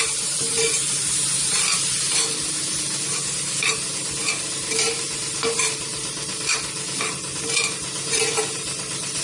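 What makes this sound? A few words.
frying pan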